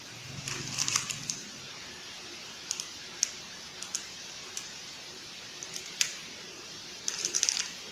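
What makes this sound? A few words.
plastic packet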